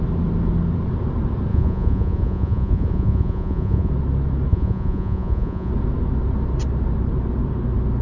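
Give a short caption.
2022 Mini Cooper S's 2.0-litre four-cylinder petrol engine, heard inside the cabin, pulling up through the gears.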